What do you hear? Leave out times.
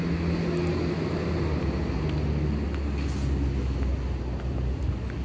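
Steady low hum of a nearby engine.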